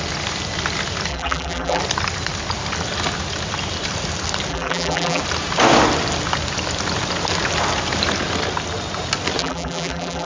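Whole shrimp deep-frying in a wok of hot oil: steady sizzling with small crackling pops, and a sudden louder burst of sizzling about halfway through.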